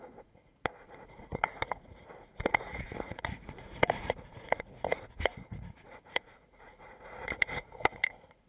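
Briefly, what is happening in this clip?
A hooked salmon splashing and thrashing in the shallows as it is drawn in to the bank on a fly rod.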